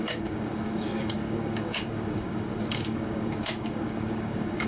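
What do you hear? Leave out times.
.308 Winchester cartridges being pressed one at a time into a rifle magazine, each seating with a sharp click.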